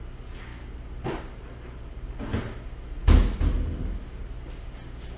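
A couple of light knocks, then a heavy thump about three and a half seconds in, followed quickly by a second one, over a steady low hum.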